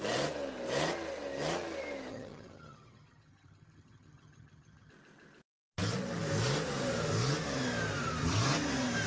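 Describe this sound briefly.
Mercedes OM606 inline-six turbodiesel, running a Dieselmeken mechanical injection pump and an HX35W turbo, being revved again and again, each rev rising and falling in pitch.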